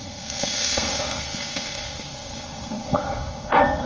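Raw tuna steaks sizzling as they are laid on a hot cast-iron grill grate, the hiss swelling as the second steak goes down and then fading. A single sharp metallic clink near the end.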